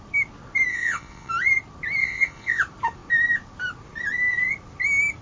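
Shiba Inu puppies whimpering: a string of about a dozen short, high-pitched whines, some sliding up or down at their ends, over a faint steady hum.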